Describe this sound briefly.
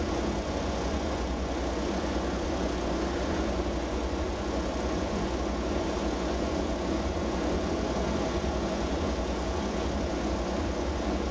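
Engine of a truck-mounted vacuum unit running at a constant speed, a steady drone with a deep hum underneath.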